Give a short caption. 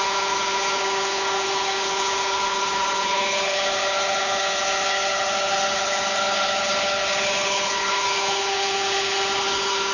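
Large-scale Vario Schweizer radio-controlled model helicopter, its engine and rotor running loud and steady at a nearly constant high pitch while it flies.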